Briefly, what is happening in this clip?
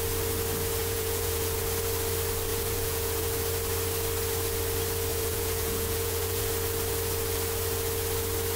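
A faint, steady hum with a single held mid-pitched tone above it, unchanging.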